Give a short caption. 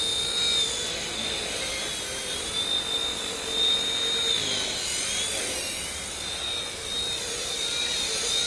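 Blade mCP X V1 micro collective-pitch RC helicopter flying: a thin, high electric whine from its motors and rotors that wavers up and down in pitch as it manoeuvres.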